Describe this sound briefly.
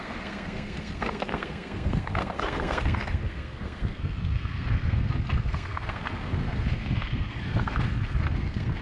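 Wind rushing over a GoPro's microphone on a fast mountain-bike descent, with the tyres rolling over a rocky dirt trail and frequent sharp knocks and rattles from the bike over bumps.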